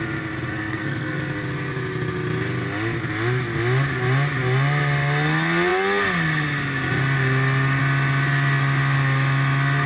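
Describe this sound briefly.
A 1974 Rupp Nitro snowmobile's two-stroke engine heard from on board the sled.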